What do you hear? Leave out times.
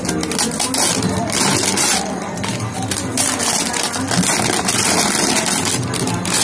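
Clear plastic wrapping crinkling and tearing in irregular bursts as it is pulled off a kite-string spool by hand.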